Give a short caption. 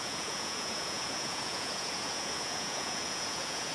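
Steady rush of a small jungle stream flowing over rocks, with a continuous high-pitched whine held over it.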